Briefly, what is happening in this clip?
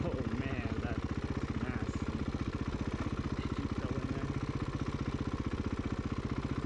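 Kawasaki KX450F's single-cylinder four-stroke engine running while the bike is ridden, heard close up from on board. It runs fairly steadily.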